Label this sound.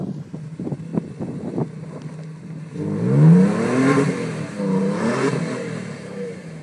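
pickup truck engine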